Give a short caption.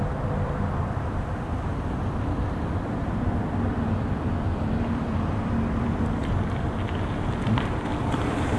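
A car passing by on a nearby road.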